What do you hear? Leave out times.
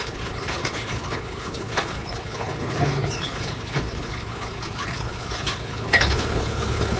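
Farm tractor engine running steadily, heard from inside the cab, with occasional knocks.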